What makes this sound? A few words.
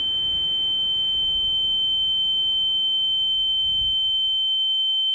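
tone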